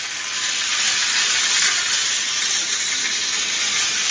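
Vintage Hornby Dublo three-rail model locomotive running around a loop of track, making a steady hissing whir from its electric motor and its wheels on the metal rails.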